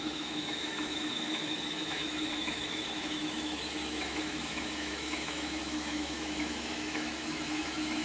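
Planetary mixer running: a steady electric motor hum and whirr with a constant low tone, holding level throughout.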